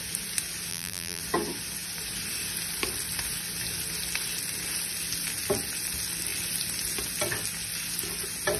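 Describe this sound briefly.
Sliced onions, shallots and garlic sizzling in butter in a nonstick pan, with a utensil clicking and scraping against the pan as they are stirred.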